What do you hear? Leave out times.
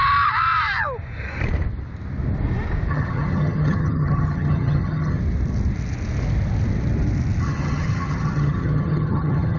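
Wind buffeting the microphone of a camera mounted on a Slingshot ride capsule as it swings and tumbles through the air, a steady low rushing roar.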